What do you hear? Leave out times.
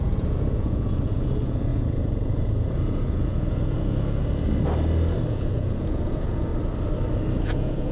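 Motorcycle on the move, its engine running under a steady low rush of wind and road noise on the helmet-mounted microphone.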